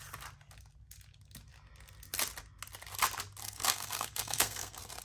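Clear plastic sleeve crinkling as sticker sheets are handled and slid out of it, a run of crackles starting a little over two seconds in.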